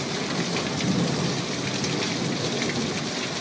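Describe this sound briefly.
Heavy rain pouring down onto a street and parked cars in a thunderstorm: a steady, even hiss of rain on wet surfaces.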